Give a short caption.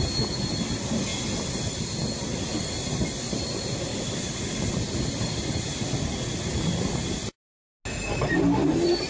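Running noise of an Indian Railways express train, the 12530 Lucknow–Patliputra Superfast Express, moving at speed: a continuous rumble of wheels on the rails with irregular low knocks.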